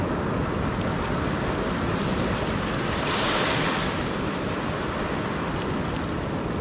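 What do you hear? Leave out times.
Ocean surf washing onto a beach, with wind buffeting the microphone.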